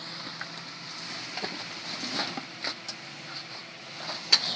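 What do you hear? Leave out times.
Off-road 4x4's engine running at low revs under a steady hiss.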